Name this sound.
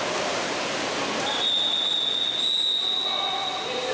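whistle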